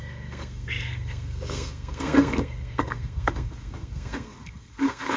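Short huffs and grunts of effort, with scuffs on rough rock, from a hiker sliding down a steep rock slope on her seat, over a low steady rumble. The loudest bursts come about two seconds in and again near the end.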